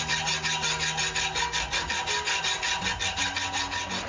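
Rusty steel of an old Bahco adjustable wrench being rasped by hand, in fast, even strokes at about eight a second; it cuts off suddenly at the end.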